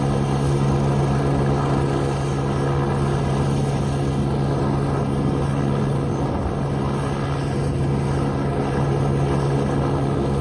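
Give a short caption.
AgustaWestland AW109 twin-turbine helicopter running on the ground with its rotor turning: a steady drone with a strong low hum that holds at one pitch and level.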